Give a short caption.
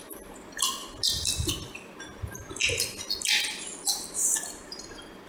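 Close-miked wet mouth sounds of people chewing roasted pork.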